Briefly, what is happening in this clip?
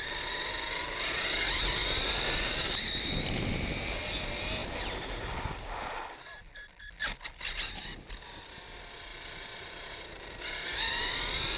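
Onboard sound of an HPI E-Firestorm Flux electric RC stadium truck: its brushless motor and drivetrain whine, rising in pitch each time it speeds up, several times over. Sharp knocks and clatter from the truck hitting the road come in between.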